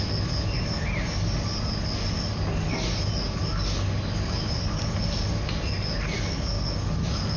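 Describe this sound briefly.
Insects, cricket-like, trilling in a steady high pulsing chorus, with a few faint short bird chirps over a low steady background rumble.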